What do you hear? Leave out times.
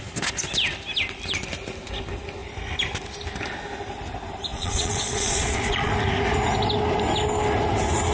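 Small birds chirping.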